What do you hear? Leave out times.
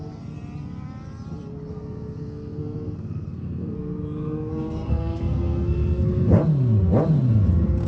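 Sport motorcycle engines revving.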